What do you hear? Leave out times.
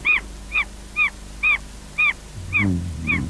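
A bird calling over and over.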